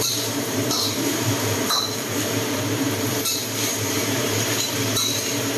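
Greens being stir-fried in a wok on a gas stove: a steady sizzle over a low hum, with a metal spatula clinking against the wok about six times at uneven intervals.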